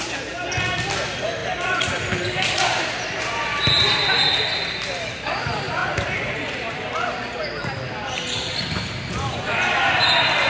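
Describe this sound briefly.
Voices of players and spectators talking and calling out in a large, echoing gym, over knocks of a ball bouncing on the court.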